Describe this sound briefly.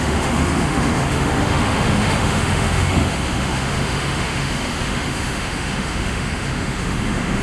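Heavy diesel earthmoving machinery running: dump truck and bulldozer engines.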